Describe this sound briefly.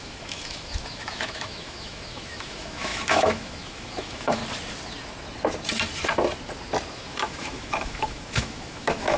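Irregular knocks, taps and scuffs of hand work around a concrete post being set upright and braced with bamboo poles.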